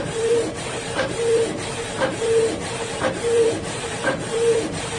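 Canon Pixma MG2570S inkjet printer printing a colour copy. A click and then a short steady hum repeat about once a second.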